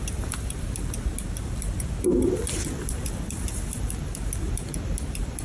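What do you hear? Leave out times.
Rapid, steady ticking of the verge escapement of a circa 1760 Pierre Michaud verge fusee pocket watch, running with its movement exposed. Gloved handling of the silver case adds a few soft knocks and rubs.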